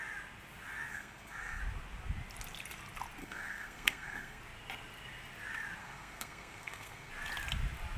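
A bird calling over and over in short harsh calls, about one a second, over soft scraping and knocks of a plastic spatula in a steel mixer-grinder jar, with water poured into the jar near the end.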